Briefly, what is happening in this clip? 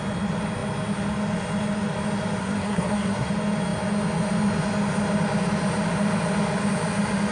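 New Holland tractor running a Coastal Tractor bug vacuum through a crop field: a loud, steady drone of the engine and the vacuum's blowers, with a strong low hum and several steady tones above it. It grows slowly louder as the machine comes closer.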